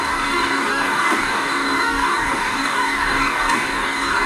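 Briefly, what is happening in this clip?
Zebra GK420d direct thermal label printer running continuously as it feeds out a strip of labels.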